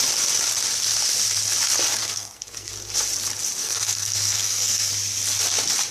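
Thin plastic bag rustling and crinkling as green peppers are packed into it by hand, with a brief lull about halfway through.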